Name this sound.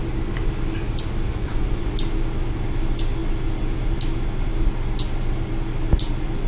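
relay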